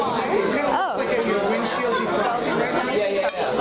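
Several people talking over one another in a restaurant dining room: indistinct chatter with no single clear voice.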